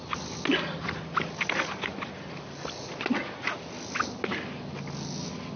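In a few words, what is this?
scuffle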